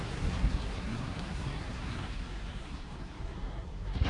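Heavy rain falling on flooded asphalt and puddles, a steady hiss with a low rumble underneath.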